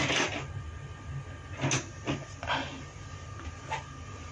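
Pages of a paperback photo book being handled and turned: a few soft paper rustles and brushes, the clearest about two seconds in.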